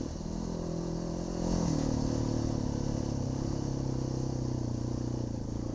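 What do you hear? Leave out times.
Trail motorcycle engine under way off-road, the revs climbing and dropping again and again with throttle and gear changes. It runs over a steady low rumble of wind and riding noise on the bike-mounted microphone.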